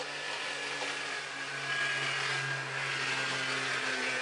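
A motor vehicle engine droning as it passes, loudest about halfway through, its pitch sinking slightly toward the end; no thunder.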